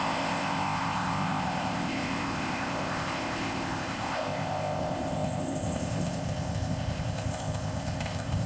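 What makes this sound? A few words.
airboat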